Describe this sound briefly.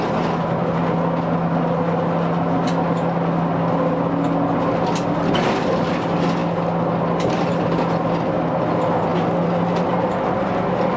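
Škoda 15TrM trolleybus driving, heard from the cab: steady electric-drive hum and whine over tyre and road noise, with a few sharp clicks and rattles.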